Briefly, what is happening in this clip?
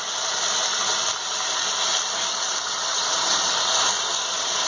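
Cubed potatoes sizzling steadily in hot oil in a metal kadhai.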